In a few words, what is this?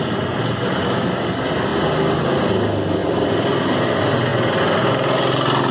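vehicle engine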